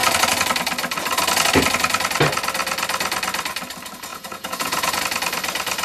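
Stuart S50 model steam engine running fast on steam: a rapid, even exhaust beat with a light mechanical rattle, which the owner's friend puts down to lubricating oil that is a bit on the thin side. Two sharp clicks come about one and a half seconds in, and the beat dips briefly a little after the middle.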